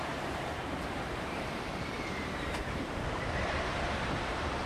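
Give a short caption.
Water rushing and churning around a raft on an Intamin river rapids ride, with wind buffeting the microphone.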